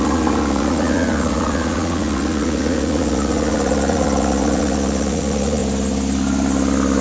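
A steady engine drone, even and unchanging in pitch, from a motor running at constant speed.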